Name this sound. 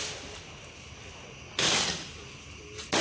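fireworks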